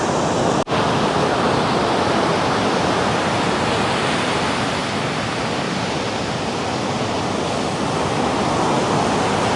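Steady rush of ocean surf washing onto a beach, broken by a brief dropout about half a second in.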